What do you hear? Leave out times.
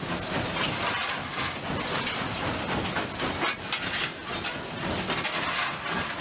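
Steam locomotive running, heard from inside its cab: a steady hiss of steam over constant rattling and clatter.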